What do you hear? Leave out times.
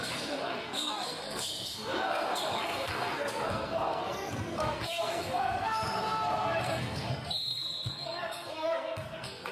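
A basketball bouncing on a hardwood gym floor in repeated sharp knocks as play runs up the court, echoing in the large hall, over indistinct voices from players and the sideline.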